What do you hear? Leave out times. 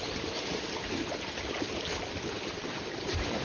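Small forest creek trickling and running steadily.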